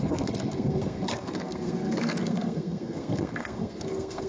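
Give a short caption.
Scattered metallic clinks, knocks and scrapes as a replacement starter motor is worked by hand down into its mounting on a small four-cylinder engine, with a faint steady hum underneath.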